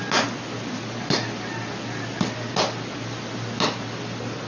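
Five small, sharp clicks, spaced irregularly about a second apart, over near-silent room tone.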